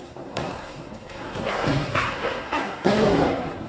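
A person's body landing on a foam jigsaw mat with a loud thud about three seconds in: the uke's breakfall from a kotegaeshi wrist-turn throw. Scuffling of moving feet and clothing builds before it.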